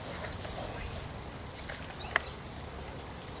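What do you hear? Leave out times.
Small birds chirping: short falling calls in quick twos and threes, repeated throughout. Faint rustling of a towel being rubbed over a dog.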